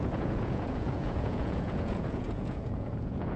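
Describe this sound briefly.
Roller coaster ride heard from the front car: wind rushing over the microphone over the train's steady rumble along the steel track, a loud unbroken noise.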